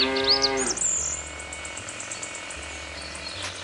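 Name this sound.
cow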